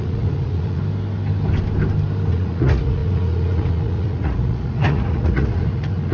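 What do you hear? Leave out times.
John Deere 200LC (Hitachi EX200) excavator's diesel engine running steadily under load as the hydraulics work the boom and bucket, heard from the cab. Scattered knocks and clanks as the bucket works in the mud.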